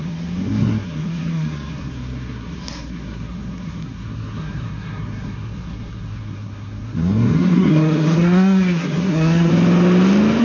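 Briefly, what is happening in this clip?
Land Rover Discovery's V8 engine with a tuned camshaft revving hard as it forces through deep mud, in three long pushes. The revs drop back between pushes, with one short blip of the throttle in the quieter middle stretch.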